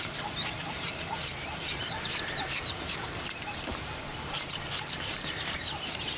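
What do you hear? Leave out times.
Hand blade shears snipping through a sheep's fleece.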